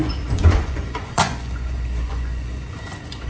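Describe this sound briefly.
Kitchen utensils and cookware clinking: a few sharp separate clinks.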